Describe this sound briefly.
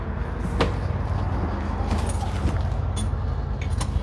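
A steady low engine idle hum.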